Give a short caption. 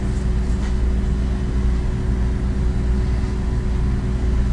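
Steady low hum of room noise.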